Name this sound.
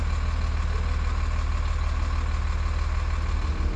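truck engine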